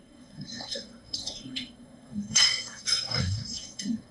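Metal spoons scraping and clinking against plates while eating, with one sharp clink about two and a half seconds in and a low thump about a second later. A faint steady hum runs underneath.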